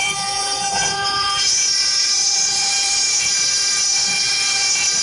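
CNC engraving machine's spindle running with a steady, pitched whine while engraving glass. About one and a half seconds in, a harsher high hiss joins it.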